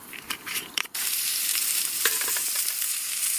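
Chicken-and-leek yakitori skewers sizzling on a grill pan over a gas camp stove: a steady hiss that starts suddenly about half a second in. Before it, a few light clicks.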